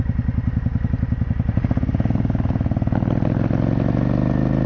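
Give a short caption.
Motorcycle engine running under way.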